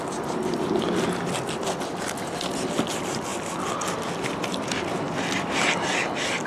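Serrated knife sawing through the crisp bacon wrapping and meat of a roast leg of fallow deer: a run of small crackles and scrapes, with louder rasping strokes about five and a half seconds in.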